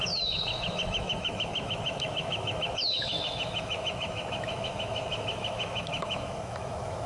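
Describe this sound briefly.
Spring birdsong.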